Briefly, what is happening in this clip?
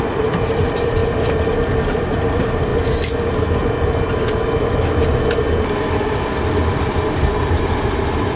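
Cockpit noise of a Tupolev Tu-154B-2 taxiing: a steady drone from its three Kuznetsov NK-8-2U turbofans at low taxi thrust, over the rumble of the undercarriage rolling on the taxiway.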